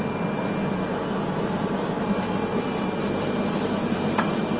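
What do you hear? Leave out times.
Steady hum of ventilation and on-board equipment inside an E3-series Shinkansen passenger car while the train stands at a station platform.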